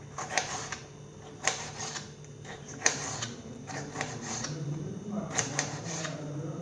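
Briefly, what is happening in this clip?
Kitchen knife chopping a tomato into small pieces on a cutting board: irregular knocks of the blade on the board, often in quick pairs.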